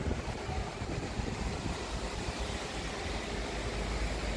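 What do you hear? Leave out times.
Wind blowing across the microphone on an open ship deck, a steady low rumble with a hiss over it.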